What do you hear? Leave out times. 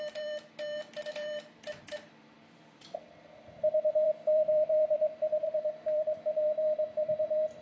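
Morse code (CW) tone at about 600 Hz keyed in dits and dahs.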